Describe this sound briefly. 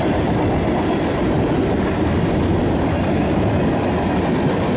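Freight train cars (tank cars and covered hoppers) rolling past close by: a loud, steady rumble and clatter of steel wheels on the rails.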